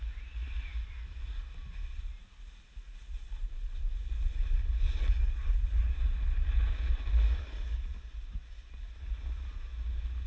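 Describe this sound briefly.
Wind buffeting a helmet-mounted GoPro's microphone while a snowboard slides down a groomed slope, its edges scraping and hissing on the snow in swells as it turns.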